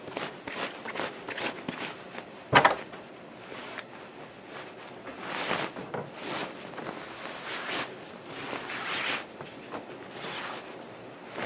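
Fabric rustling and swishing in irregular bursts as a large sewn cloth bag is handled and turned right side out. There is a sharp knock about two and a half seconds in and a smaller one near the end.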